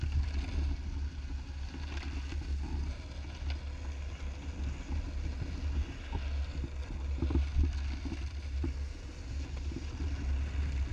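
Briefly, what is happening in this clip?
Wind buffeting an action camera's microphone in a steady low rumble, over the hiss and scrape of a snowboard running across ice.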